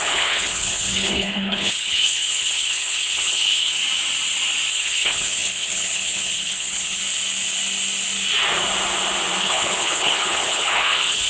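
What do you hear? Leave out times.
Robotic plasma cutting torch cutting a steel profile: a loud, steady, high hiss with a low hum that comes and goes.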